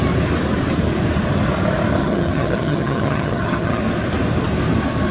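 Steady outdoor background rumble like distant traffic, with a faint falling high chirp a little past the middle and a brief high trill near the end.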